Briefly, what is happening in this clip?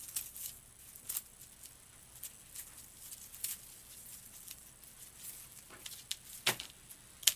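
Artificial pine greenery stems handled and moved about, with faint rustling and a few scattered sharp ticks and clicks.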